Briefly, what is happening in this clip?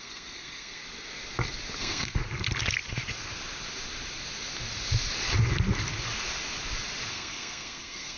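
Whitewater of a steep creek running at high water, heard from a kayak at water level: a steady rush broken by sharp splashes and water slapping on the boat and camera.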